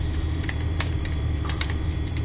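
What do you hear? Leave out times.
A few scattered light clicks and taps from handling a Fujifilm X-S10 camera body while a 15-45mm zoom lens is fitted to its mount, over a steady low hum.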